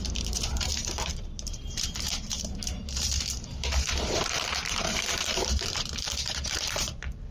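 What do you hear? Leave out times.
Plastic and foil candy wrappers crinkling and rustling in irregular bursts as hands pick up and handle wrapped chocolate bars and sweets.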